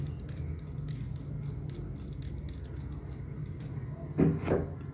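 Small clicks and taps of a flexible-shaft porting tool's handpiece and a thin metal bit being fitted together by hand, with two louder clicks about four seconds in, over a low steady hum.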